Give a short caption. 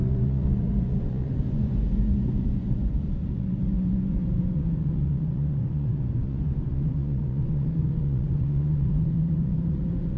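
A car engine heard from inside the cabin at track speed, over a steady low rumble of road and tyre noise.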